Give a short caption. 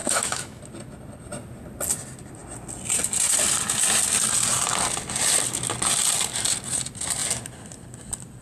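Thin silver foil-transfer sheet and tracing paper crinkling and rustling as the foil is peeled off black cardstock and handled.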